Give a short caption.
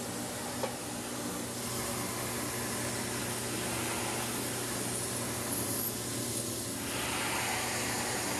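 Gravity-feed airbrush spraying with a steady high hiss, over the constant low hum of shop machinery.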